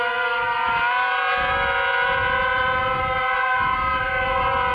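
Racing quadcopter's brushless motors and propellers whining in flight: a steady, many-toned buzz that rises a little in pitch about a second in.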